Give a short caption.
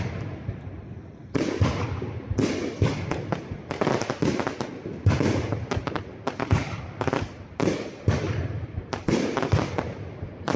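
Aerial firework shells bursting in a large display: sharp bangs, each trailing off into crackling.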